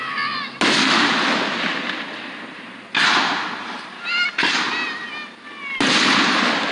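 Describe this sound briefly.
Aerial fireworks shells bursting overhead.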